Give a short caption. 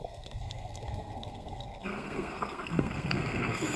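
Underwater water noise with a low rumble.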